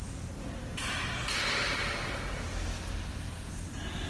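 Low steady rumble of room noise, with a brief hiss that starts suddenly about a second in and fades over the next second or so.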